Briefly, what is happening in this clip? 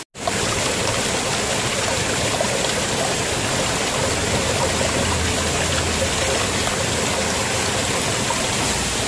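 Small waterfall splashing steadily over rocks into a shallow pool.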